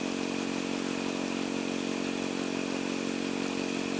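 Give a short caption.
Small engine of a river suction pump used for gold dredging, running steadily.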